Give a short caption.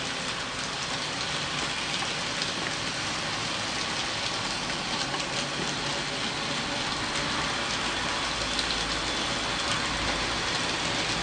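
N gauge model freight train running steadily on curved TOMIX track: an even rolling hiss of the small wheels on the rails, with an occasional faint click.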